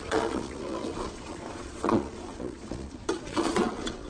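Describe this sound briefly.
Chicken karahi with tomatoes and green chillies cooking in the pan, its watery contents sizzling and bubbling steadily, with a spatula knocking against the pan now and then.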